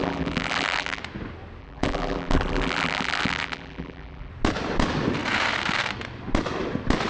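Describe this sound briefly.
Aerial fireworks bursting.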